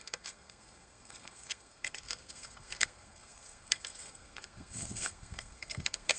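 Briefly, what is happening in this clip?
Scattered sharp metallic clicks and clinks of a screwdriver and small screws being worked out of a radiator and fan assembly.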